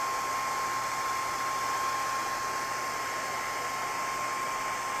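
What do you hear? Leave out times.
Handheld hair dryer running: a steady rush of air with a steady motor whine.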